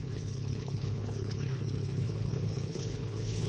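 An engine running steadily, a low even hum, with a few light clicks and rustles over it.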